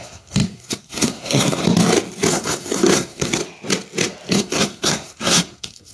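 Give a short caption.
Scissors cutting through packing tape along a cardboard box's seam: a quick, irregular run of sharp scrapes and snips, with tape and cardboard tearing.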